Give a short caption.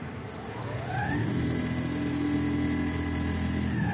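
Automatic sewing machine with a 360° rotating head stitching heavy padded jacket material in four runs.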